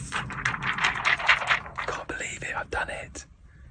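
A man whispering excitedly, breathy and without voiced pitch, for about three seconds, then quiet near the end.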